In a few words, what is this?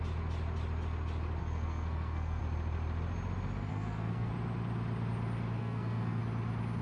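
truck engine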